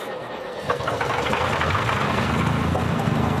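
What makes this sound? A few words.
diesel engine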